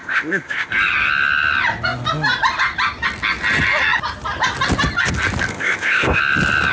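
Two long, drawn-out animal calls, the first about a second in and the second near the end. Under them runs rapid clicking and knocking from a smartphone carried in a dog's mouth.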